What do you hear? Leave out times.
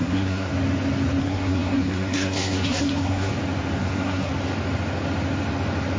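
Steady low machinery drone, a deep hum with a higher tone above it, broken by a few sharp knocks.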